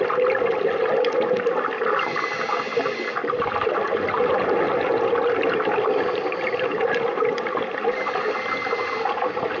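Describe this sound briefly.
Scuba divers breathing through regulators underwater: exhaled bubbles gurgling and bubbling in a steady muffled wash.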